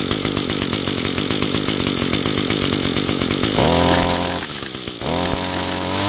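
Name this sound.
string trimmer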